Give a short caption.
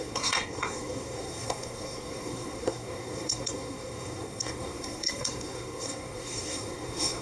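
Small hammer tapping the bent tip of a metal Link NY Tone Master tenor saxophone mouthpiece against the horn of a steel bench anvil, to flatten a tip rail that had been bent concave.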